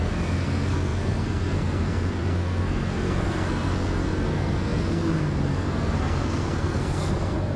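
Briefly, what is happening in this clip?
Yamaha Mio scooter's single-cylinder four-stroke engine running steadily while riding.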